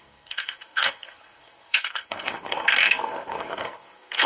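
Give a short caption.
Two Metal Fight Beyblade spinning tops, Rock Giraffe and Galaxy Pegasus, scraping around a plastic stadium and clashing again and again with sharp metallic clicks and clinks, some ringing briefly.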